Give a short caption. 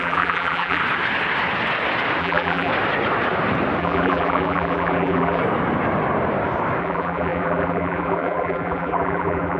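Aermacchi MB-339 jet trainers of an aerobatic team flying past low in formation.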